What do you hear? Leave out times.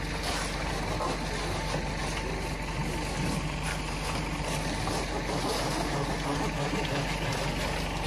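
Truck-mounted aerial lift's engine running steadily at idle, a constant low hum, with a few light clicks scattered through it.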